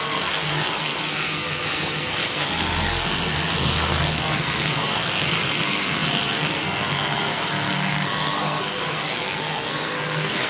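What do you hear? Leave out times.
Cordless electric dog clipper running with a steady buzz as it cuts a Shih-tzu's coat.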